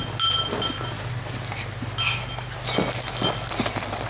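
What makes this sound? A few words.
dog tags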